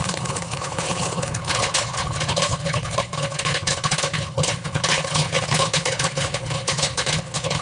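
Microwave oven running with a steady low hum while fireworks burning inside its cavity crackle and pop. The crackling grows dense from about two seconds in.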